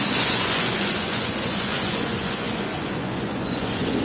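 Rustling of a plastic bag over a steady room hiss, loudest in the first second.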